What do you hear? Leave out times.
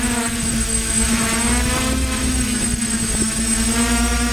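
DJI F550 hexacopter's six electric motors and propellers whining in flight, heard from the camera on the craft, the pitch sliding up and down as the throttle changes.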